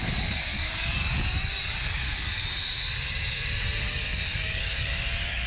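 Zipline trolley pulleys running along the steel cable, a whir that slowly rises in pitch as the trolley gathers speed, over a heavy rumble of wind buffeting the microphone.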